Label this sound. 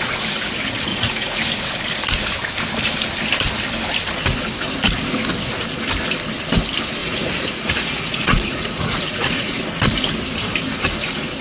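digging tool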